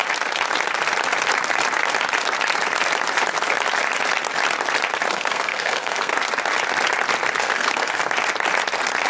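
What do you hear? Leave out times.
A theatre audience applauding steadily for the cast's curtain call: dense, continuous clapping with no pause.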